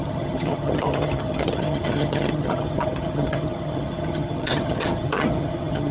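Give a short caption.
Scattered clicks and light knocks of hand tools, screws and hard plastic as the screws are taken out of a snow blower's plastic drive belt cover and the cover is worked loose and lifted off. A steady low hum runs underneath.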